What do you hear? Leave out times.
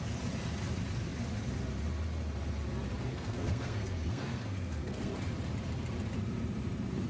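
A mass of motorcycle engines running together as a large group of bikes rides slowly past. Individual bikes rev up and pass close by, their engine notes rising and falling over the steady rumble of the rest.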